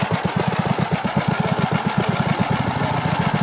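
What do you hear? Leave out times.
Old Gravely riding tractor's engine running steadily under way, with a rapid, even firing beat.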